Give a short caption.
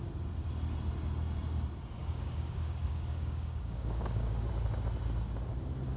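Cessna 172's piston engine and propeller droning steadily, heard from inside the cabin on the descent to landing. The engine note shifts a few times.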